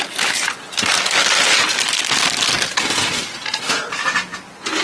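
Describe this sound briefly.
Plastic bag crinkling and rustling as a set of chrome-plated plastic model parts trees is pulled out of it, with light clattering of the parts.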